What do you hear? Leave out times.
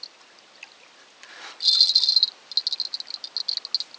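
Small bite-alarm bell clipped on a fishing ground line jingling as the line is handled.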